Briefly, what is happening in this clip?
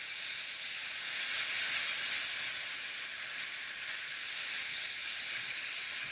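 MAPP gas and oxygen torch burning with a steady hiss, its flame playing on scrap sterling silver in a crucible as the metal melts.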